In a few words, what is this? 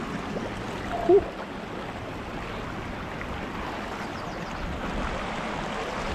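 creek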